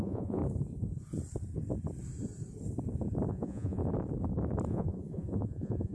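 Wind rumbling on the microphone, with a run of short, crisp rustles and crackles in dry grass.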